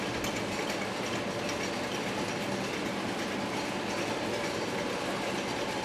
Saint-Sulpice-sur-Risle, France - Manufacture Bohin 3
Son d'une machine à la manufacture Bohin
5 March 2014